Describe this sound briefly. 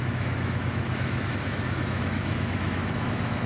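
A string of CSX diesel-electric locomotives, including EMD SD50 and GP15 units, rolls past close by with their engines running in a steady, loud, low drone.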